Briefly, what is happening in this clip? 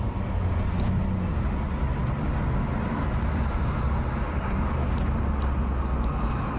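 Vehicle travelling on a highway: a steady low engine drone under continuous tyre and road noise.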